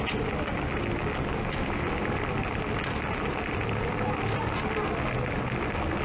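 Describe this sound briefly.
Fish stew simmering in a frying pan: a faint, steady bubbling hiss dotted with many small pops and crackles.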